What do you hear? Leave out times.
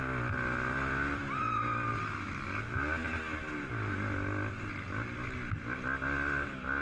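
A 125 cc racing ATV's engine heard up close from a camera mounted on the quad, revving up and down as the rider accelerates and shifts along a rough dirt track, with a few sharp knocks from the machine hitting bumps.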